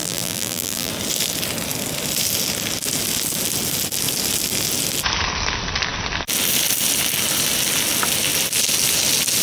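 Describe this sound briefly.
Liver wrapped in caul fat sizzling on a hot cooking stone: a steady frying hiss full of small pops and spits as the fat renders.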